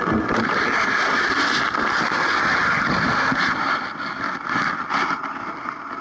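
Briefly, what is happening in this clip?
Wind rushing over a helmet-mounted camera as a paraglider glides in low to land.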